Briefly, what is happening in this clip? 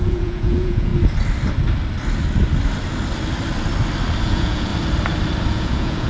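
Highway traffic with loaded logging trucks passing.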